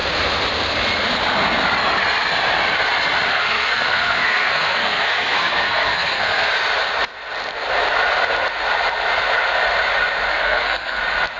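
PKP EP07 electric locomotive and its passenger coaches passing at speed: a loud, steady rush of wheels on rail and moving air, with a faint whine that falls slightly in pitch. The noise is broken by brief sudden dips in the second half as the coaches go by.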